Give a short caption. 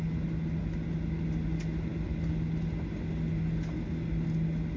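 Cabin noise of a Boeing 737-800 rolling out after landing: a steady low rumble from the CFM56 engines and the wheels on the runway, with a constant low hum.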